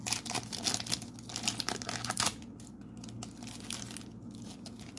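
Foil wrapper of a trading card pack crinkling and tearing as it is ripped open by hand, a dense crackle for about three seconds, then fainter rustling as the stack of cards is slid out.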